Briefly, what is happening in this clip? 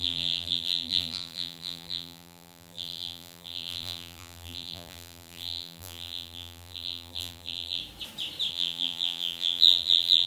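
Ducklings peeping: long bouts of rapid, high-pitched peeps with short pauses between them.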